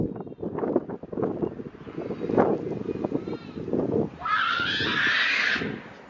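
A car going fast past on the street, its rumble mixed with wind and handling noise on a moving phone's microphone; a higher rushing sound with a faint rising whine comes in near the end.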